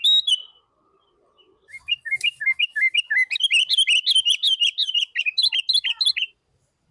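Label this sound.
bulbul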